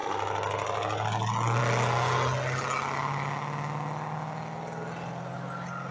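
Jaguar S-Type R's supercharged V8 at full throttle as the car accelerates hard past. The engine note rises in pitch, is loudest about one and a half seconds in, then fades as the car pulls away.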